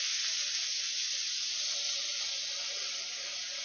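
Marinated chicken breast fillet searing in a very hot frying pan with a little oil: a loud, steady sizzle that eases slightly toward the end. The pan is hot enough to seal in the juices as they run out.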